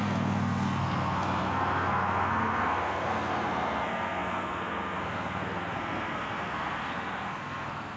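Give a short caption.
Honda Jazz hatchback's engine running at low speed as the car drives slowly across a car park.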